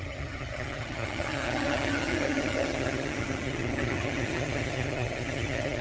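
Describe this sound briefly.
A container freight train hauled by four diesel-electric locomotives goes past at speed.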